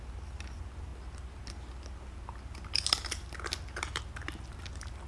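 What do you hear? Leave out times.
Corgi crunching and chewing crispy fried sweet potato chips.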